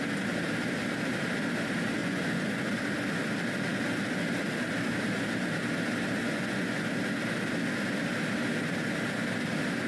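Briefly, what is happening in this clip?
Steady fan hum and hiss of room air-handling equipment, even throughout with no distinct events.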